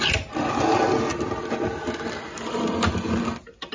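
Cast-iron Allied 6-inch Multi-Vise being worked by hand: its rusty screw and sliding jaw grind and rattle for about three and a half seconds. There is a sharp metal knock near the start and another about three seconds in.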